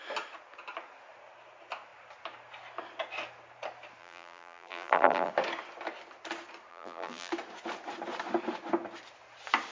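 Plastic air intake tube being worked loose from the throttle body by hand: scattered clicks, knocks and rubbing of plastic and rubber. The handling gets louder about five seconds in and again near the end.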